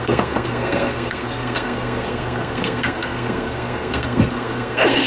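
Light clicks and rustling of a hand moving about in a wooden dresser drawer full of clothes, with a louder rustling scrape about four and a half seconds in.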